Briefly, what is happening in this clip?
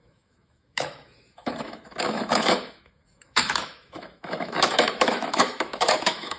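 Hard plastic sand moulds and toys handled over a plastic tray of kinetic sand: pressed into the sand, set down and knocked together.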